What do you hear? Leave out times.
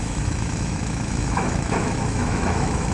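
LiuGong 924E crawler excavator's diesel engine running steadily under working load as it digs and loads rock, with occasional clatter and scrape of stone against the bucket.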